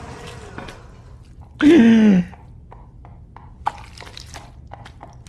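A person's short wordless vocal sound, falling in pitch, about one and a half seconds in, followed by scattered light clicks and taps.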